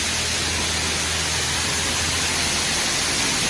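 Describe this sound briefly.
PDQ LaserWash 4000 touchless car wash spraying high-pressure water over a car.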